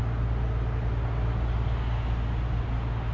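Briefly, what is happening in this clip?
Steady low rumble and hiss of road traffic, unbroken and without distinct events.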